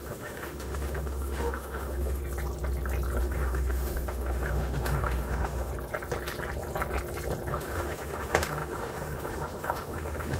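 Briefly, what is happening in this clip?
A pot of fish broth simmering faintly, with scattered light clicks as a ladle is stirred through it, over a steady low hum.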